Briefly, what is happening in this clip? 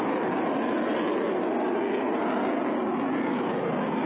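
Sukhoi Su-30 fighter's twin jet engines heard from the ground in low-level display flight: a loud, steady rushing jet noise that slowly shifts in tone as the aircraft manoeuvres.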